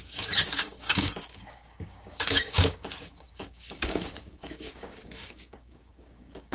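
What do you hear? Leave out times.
Small tools and parts being handled and set down, a run of clicks and knocks.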